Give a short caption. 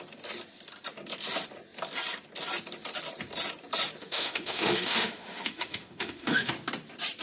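Hand tools clicking and clattering on the metal fittings of a washing machine's drive motor as it is unbolted: irregular sharp clicks.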